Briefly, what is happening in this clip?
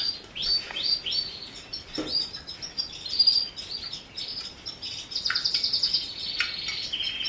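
Many domestic canaries chirping and singing together.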